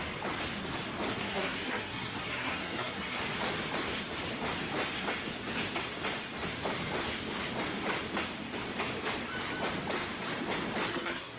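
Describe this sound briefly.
Freight train passing.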